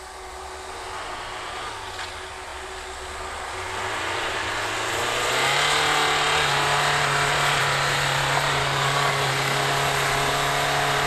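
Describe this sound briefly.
SUV engines revving under load as the Land Rover Discovery 3 and the Dacia Duster climb a snowy slope, the revs rising and falling.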